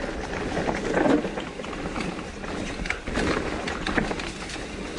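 Mountain bike riding down a forest trail: tyres rolling on dirt, the bike clattering over bumps, and wind rumbling on the microphone.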